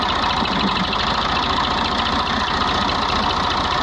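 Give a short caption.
Massey Ferguson tractor's diesel engine idling with a steady, even beat.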